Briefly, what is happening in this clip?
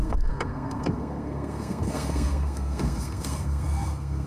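Car cabin noise while driving.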